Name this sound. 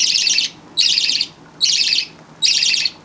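budgerigar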